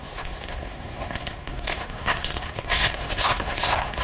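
A foil trading-card pack being torn open by hand, its wrapper crinkling in a run of irregular crackling tears that grow loudest about three to four seconds in.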